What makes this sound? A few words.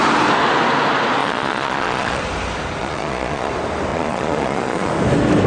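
train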